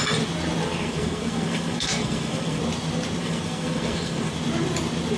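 Metal fork clinking and scraping in a foil pan of food: three short sharp clicks a couple of seconds apart, over a low steady hum.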